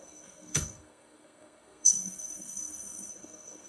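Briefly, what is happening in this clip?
Fanuc spindle amplifier driving a spindle motor under test.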